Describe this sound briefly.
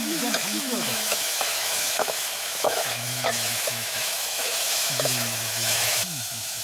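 Bamboo shoots sizzling in a metal pot over a wood fire while a steel ladle stirs them, clicking and scraping against the pot.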